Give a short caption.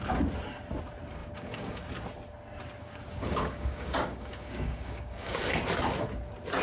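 Stuffed animals being shoved and rummaged inside a metal dumpster: irregular rustling of plush with scattered bumps and knocks, a few of them sharper and louder.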